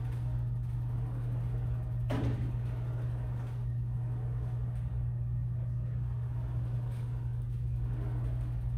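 A steady low hum, with a single sharp knock about two and a half seconds in and fainter knocks later.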